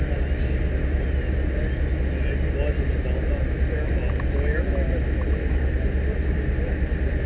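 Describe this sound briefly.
A steady low engine rumble, typical of a fire engine idling on scene, under faint, indistinct voices.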